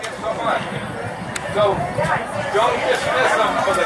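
People talking in a group: conversational speech and chatter, with a few brief clicks.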